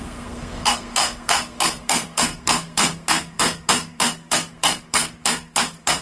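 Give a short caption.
Ball-peen hammer tapping on a metal disc to drive a freezer-chilled arbor adapter bushing into a warmed V-belt pulley, a shrink fit.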